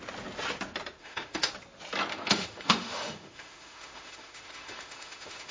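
A wooden yard gate creaking and knocking shut, with its sharpest bang about two and a half seconds in, then the fast, even ticking of a bicycle's freewheel hub as the bike is wheeled along.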